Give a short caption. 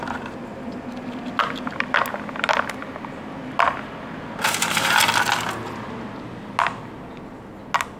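Ice cubes rattling in a plastic container and dropping into a stainless-steel tumbler of milky coffee.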